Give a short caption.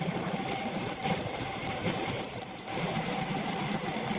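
A road racing bike in motion, heard through a handlebar-mounted camera: a steady rattling buzz of road vibration, tyre and wind noise.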